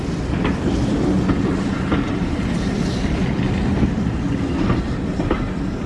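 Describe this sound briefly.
Passenger coaches of a steam-hauled train rolling past close by: a steady low rumble with the wheels clacking over the rail joints.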